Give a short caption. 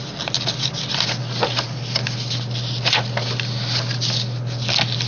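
Paper rustling and soft handling noises as the pages and paper inserts of a handmade journal are turned and handled.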